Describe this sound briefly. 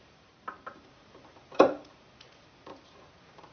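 A few scattered light clicks and taps from handling at a workbench.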